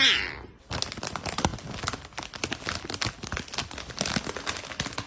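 A snack-chip bag crinkling as a hand rummages in it: a dense, irregular run of crackles. It is preceded by a brief loud falling sound right at the start.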